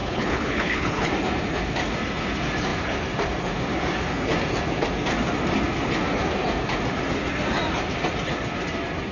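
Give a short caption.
A diesel locomotive passes at speed hauling a rake of passenger coaches.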